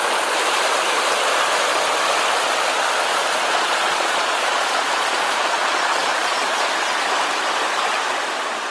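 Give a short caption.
Shallow creek running.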